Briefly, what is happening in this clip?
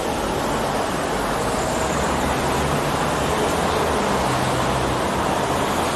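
City road traffic heard from a camera on a car's roof: a steady rush of road noise.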